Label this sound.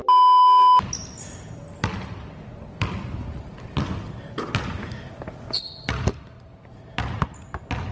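basketball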